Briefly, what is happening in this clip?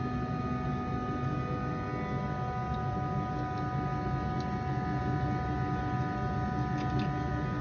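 Steady machinery hum at one unchanging pitch, with a few short, sharp clicks scattered through it.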